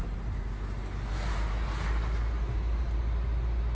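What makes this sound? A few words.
car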